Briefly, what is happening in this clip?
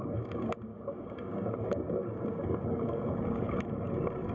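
Underwater ambience.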